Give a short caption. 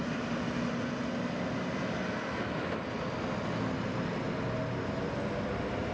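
Diesel engines of heavy-haul trucks moving a bridge section on a multi-axle trailer, pulling slowly through a roundabout. The drone is steady and its pitch shifts slowly as they pass.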